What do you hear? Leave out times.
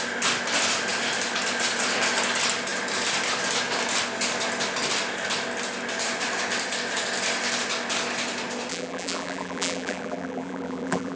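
Large engine lathe boring out a sprocket bore with a boring bar, a dense crackle from the cut over a steady geared-drive hum. This is a rough boring pass toward a shrink-fit size.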